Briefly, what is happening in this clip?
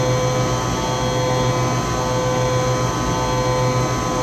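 SYIL X7 CNC milling machine cutting a metal part with a small end mill.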